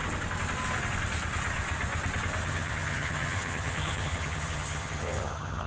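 An engine idling with a rapid, even low throb that is strongest around the middle, over a high hiss that drops away near the end.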